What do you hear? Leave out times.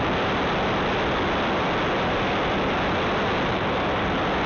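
RC model airplane in flight heard from its own onboard camera: a loud, steady rush of wind and motor-and-propeller noise.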